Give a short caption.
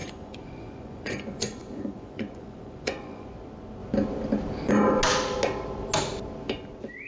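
Torque wrench tightening the Torx bolts of a bicycle disc brake rotor to 6 Nm.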